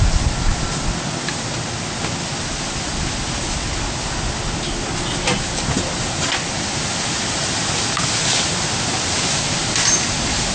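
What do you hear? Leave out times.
Steady hiss of a garden sprinkler spraying water over the shrubs and lawn.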